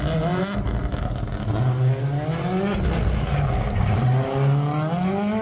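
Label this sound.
rally car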